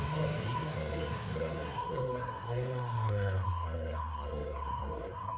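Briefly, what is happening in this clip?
Fire engine's engine revving as it pulls away, its pitch climbing and dropping back several times as it shifts through the gears.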